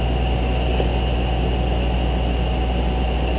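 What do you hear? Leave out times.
Steady electrical hum and hiss from a computer screen-recording setup with its microphone open, with faint steady whine tones above it and no other event.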